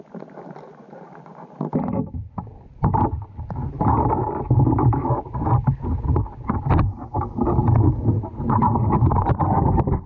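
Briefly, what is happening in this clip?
Wind buffeting the microphone.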